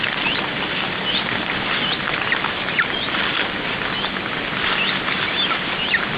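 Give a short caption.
Outdoor forest background: a steady hiss with many faint, irregular ticks and short high chirps scattered throughout.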